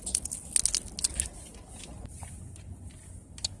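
Thin plastic packet crinkling and crackling in irregular clicks and rustles as it is pulled open by hand.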